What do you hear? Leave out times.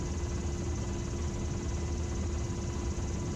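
Loud, steady in-flight cabin noise of an MH-60R Seahawk helicopter heard from inside the cabin by the open door: rotor and twin-turboshaft drive noise with a steady high whine.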